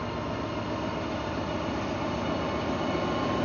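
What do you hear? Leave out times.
Canadian National EMD SD75I diesel-electric locomotive running as it approaches and passes, its 16-cylinder two-stroke engine growing steadily louder.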